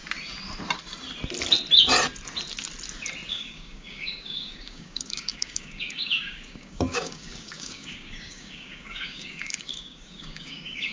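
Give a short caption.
Birds chirping, with a few sharp clinks and scrapes of a steel ladle against a steel pan and a clay bowl.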